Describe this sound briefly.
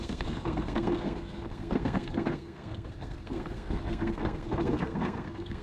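Hardtail mountain bike ridden fast down a muddy trail: tyres running over dirt and roots, the bike clattering and rattling over bumps, with wind on the microphone. A low hum comes and goes throughout.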